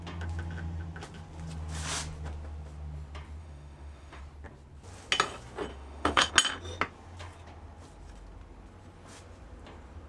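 Aluminium jig plates and metal parts being handled and set against each other, scattered metal clinks with a loud cluster of sharp clatters about five to six and a half seconds in. A low steady hum runs underneath.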